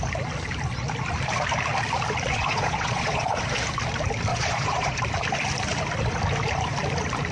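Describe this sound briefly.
Shallow muddy water trickling and running steadily, with a few brief splashes from hands and feet moving through it.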